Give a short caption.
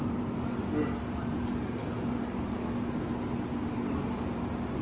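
Crickets trilling steadily at night, with a steady low hum underneath.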